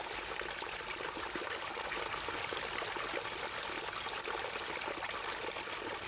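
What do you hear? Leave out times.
A steady hiss like running or trickling water.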